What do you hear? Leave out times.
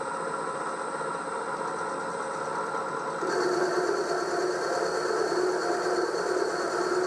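Bridgeport vertical milling machine running.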